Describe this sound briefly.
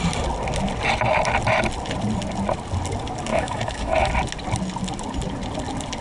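Scuba regulator exhaust bubbles gurgling, heard underwater through the camera's waterproof housing.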